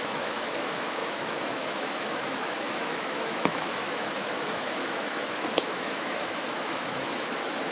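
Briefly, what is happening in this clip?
Shallow mountain stream rushing steadily over a stony bed.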